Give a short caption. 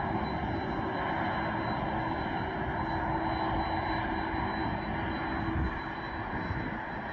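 Twin-engine jet airliner's turbofans running at taxi power: a steady rushing hum with a thin high whine.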